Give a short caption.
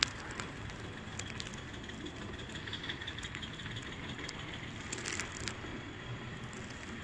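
Live steam model of Talyllyn Railway locomotive No. 1, 1:19 scale, running along the track with irregular clicking and light mechanical rattling from its wheels and running gear.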